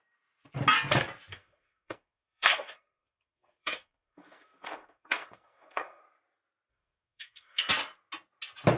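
Pieces of a black painted steel burner stand knocking and clinking together as they are handled and fitted: about a dozen irregular metal clanks, the loudest about half a second in and again near the end.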